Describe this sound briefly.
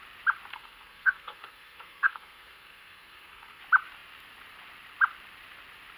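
Small birds pecking at grain on a wooden feeder tray, close up.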